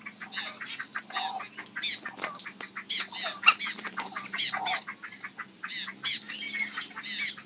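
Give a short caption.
Birds chirping and squawking.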